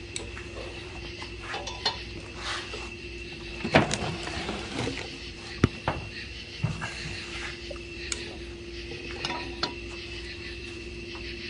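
Metal clinks and knocks of an adjustable wrench working the forcing screw of a pitman arm puller clamped on a steel wheel hub, pressing out a wheel stud. The two sharpest knocks come about three and a half and five and a half seconds in, over a faint steady hum.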